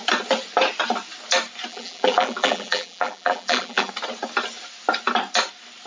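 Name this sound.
spatula stirring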